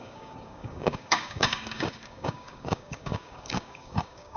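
A person chewing radish kimchi (kkakdugi) close to a clip-on microphone: crisp, irregular crunches several times a second, starting about a second in.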